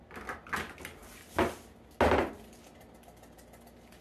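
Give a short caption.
Several sharp knocks and clatters of a metal can against a small glass bowl and the counter while canned chicken is emptied out.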